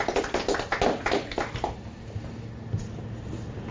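A small audience applauding, the claps dying away about halfway through.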